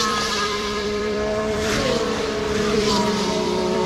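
Formula 1 cars with turbocharged hybrid V6 engines passing at speed, about three in quick succession, the engine pitch dropping sharply as each one goes by.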